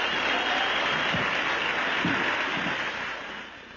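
Audience applauding, a steady dense clatter of clapping with a couple of brief voices rising above it, fading out near the end.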